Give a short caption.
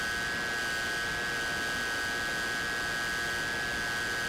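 Electric motor and propeller of a battery-powered radio-controlled FPV plane, heard loud from its onboard camera as a steady high whine over rushing wind noise.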